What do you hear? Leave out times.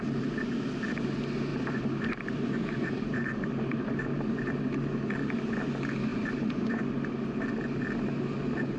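Steady rolling noise of a bicycle on an asphalt path at about 15 km/h, picked up by a camera mounted on the bike, with small irregular ticks through it.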